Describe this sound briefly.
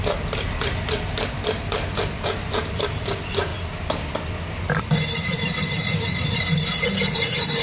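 Scales being scraped off a live snakehead fish on a wooden chopping block.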